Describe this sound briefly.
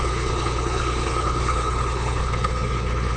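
Fishing trawler's engine running steadily: a loud, constant low drone with a steady whine above it. A few light clicks and knocks come through as the catch is handled on the deck.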